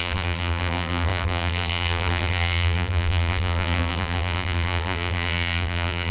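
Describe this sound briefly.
Steady rain and wind noise with a low rumble on the microphone.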